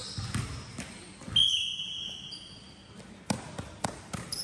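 Basketballs bouncing on a gym floor, with repeated sharp knocks, the loudest about three seconds in and again half a second later, and many short high squeaks. A single high steady tone sounds briefly about a second in.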